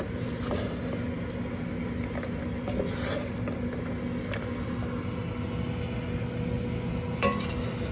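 Wooden spoon stirring cooked lentils in a metal pot: faint soft scrapes and a few light taps, with one sharper knock of the spoon against the pot near the end, over a steady low hum.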